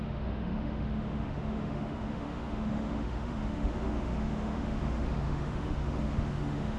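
Steady machinery hum: a constant low drone with a few unchanging tones under an even rush of air-like noise.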